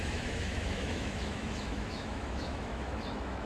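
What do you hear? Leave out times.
Steady outdoor street ambience: a low, continuous rumble of traffic and surroundings.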